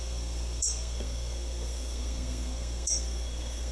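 Apple Pencil tip tapping the iPad Pro's glass screen: two short, high ticks about two seconds apart, over a steady low hum.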